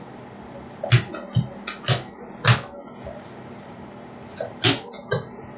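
Hockey trading cards being flicked through by hand, giving a string of short, irregular snapping clicks as each card is pulled off the stack; the loudest comes about four and a half seconds in.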